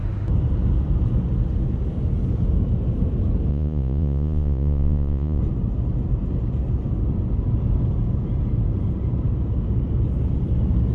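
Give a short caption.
Saab 9000 Aero's turbocharged four-cylinder engine running while the car drives at speed, heard from inside the cabin together with steady tyre and road noise.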